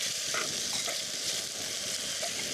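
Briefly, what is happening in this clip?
Yogurt-marinated chicken pieces sizzling in a hot pan on a wood-burning stove.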